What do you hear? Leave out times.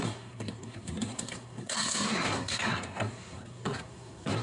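Metal parts of a 4T40E automatic transmission clinking and clattering as they are handled and pulled apart by hand on a workbench: irregular knocks and clanks of small steel and aluminium pieces, some ringing briefly.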